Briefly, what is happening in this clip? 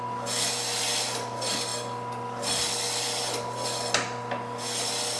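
KWS 320-watt 10-inch electric meat slicer.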